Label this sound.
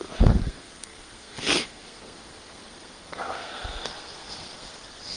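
sniffing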